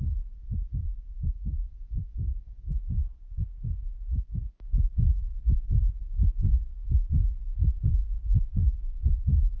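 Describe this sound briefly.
A steady, evenly repeating low thumping pulse, like an amplified heartbeat.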